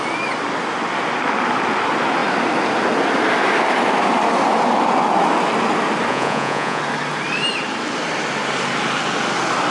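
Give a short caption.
Outdoor rushing noise that swells and fades several times.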